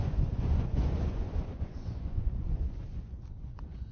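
A strong gust of wind buffeting the microphone and blowing loose snow across the slope, loud at first and dying away over a few seconds.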